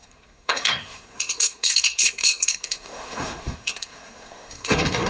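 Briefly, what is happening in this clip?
Steel hand wrenches and bolt hardware clinking and clicking as they are handled and picked up off the floor while a limit-strap bolt is fitted. The clinks come in scattered groups.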